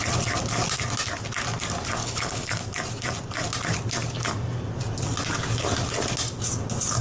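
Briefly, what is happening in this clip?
Spoon stirring a thick glaze briskly in a stainless steel mixing bowl.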